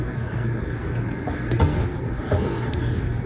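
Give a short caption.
Hands folding and shaping a sticky sourdough loaf on a floured counter: a handful of faint, scattered clicks and soft taps over a low steady hum.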